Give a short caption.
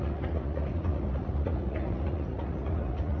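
Steady low machinery rumble with faint scattered clicks over it, unchanged throughout.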